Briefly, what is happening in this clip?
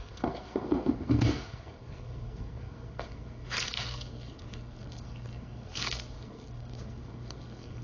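Handling noises of a stainless-steel mixer jar full of dry spices: short clinks and knocks as the contents are pressed down by hand.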